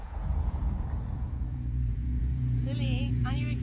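A steady low motor hum with a few held low tones. A voice speaks during the last second.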